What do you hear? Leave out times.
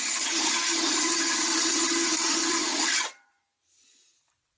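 Black & Decker cordless drill running steadily as its bit bores through the thin steel wall of a one-gallon paint can.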